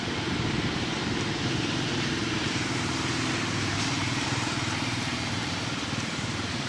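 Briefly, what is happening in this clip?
Steady rumble of a motor vehicle engine running.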